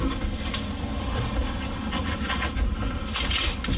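A few light taps and scrapes from hands handling the underside of a car's steel fuel tank, over a low steady rumble.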